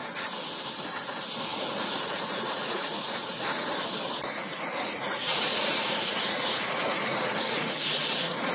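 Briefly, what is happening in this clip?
A steady spraying hiss.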